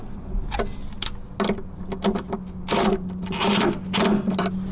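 Cordless electric ratchet run in a series of short bursts, about eight in all, tightening the bolts that hold the fuel vent hoses to their bracket.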